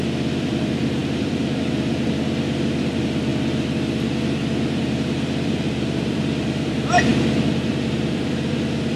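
1976 Chevy C65 log truck's engine running steadily at a constant speed, with a brief voice-like call about six and a half seconds in.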